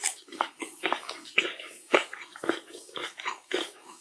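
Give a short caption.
Close-miked chewing of a chocolate-drizzled green macaron: a quick run of sharp, wet crackling mouth sounds.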